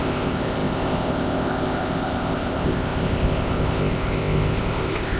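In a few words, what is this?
engine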